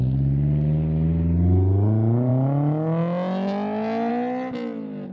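Honda S2000's four-cylinder engine through a Tomei Expreme Ti single-exit cat-back exhaust, very loud, accelerating hard away. The pitch climbs steadily through one gear, then drops at an upshift about four and a half seconds in and starts climbing again.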